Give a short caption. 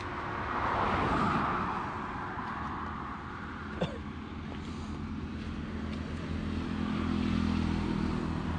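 Road traffic going by.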